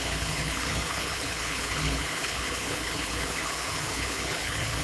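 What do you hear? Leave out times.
Kenwood electric hand mixer running, its beaters creaming butter and brown sugar in a plastic bowl.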